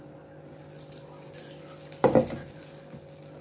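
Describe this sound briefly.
A batter-coated cauliflower floret sizzling in hot oil in a wok, over a steady low hum.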